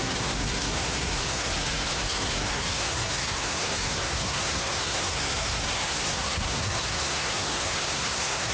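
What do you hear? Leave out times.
Steady rain falling, an even hiss of drops on hard surfaces.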